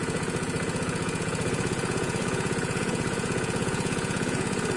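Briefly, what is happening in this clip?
Small engine-driven water pump running steadily, pumping water out of the pond to drain it.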